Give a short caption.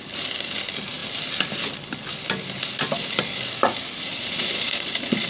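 Sliced onions sizzling in olive oil in a copper sauté pan over high heat as they brown, stirred with a wooden spatula that scrapes and knocks against the pan now and then.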